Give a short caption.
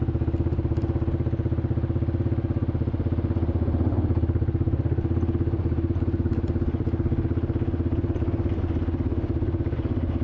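Yamaha quad's engine running steadily under way.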